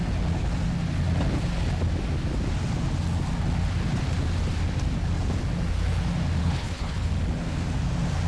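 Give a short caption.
Sportfishing boat's engines running steadily under way, a constant low drone with the wake churning and rushing behind, and wind buffeting the microphone.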